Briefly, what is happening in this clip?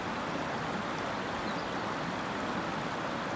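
Shallow stream rushing over stones and pebbles in small rapids: a steady, even babble of running water.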